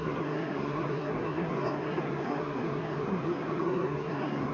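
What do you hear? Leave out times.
Cabin sound of a 2010 MCI D4500CL coach with a Cummins ISM diesel, cruising at highway speed: a steady drone with a constant low hum and road noise.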